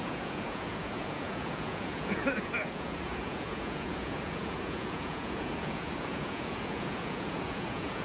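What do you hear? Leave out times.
Storm runoff rushing through a flash-flooded arroyo channel that is running full after rain: a steady, very loud rush of fast water.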